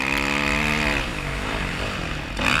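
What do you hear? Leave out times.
Dirt bike engine being ridden hard, its pitch climbing and dropping again and again as the throttle is worked, with gusty wind noise on the microphone.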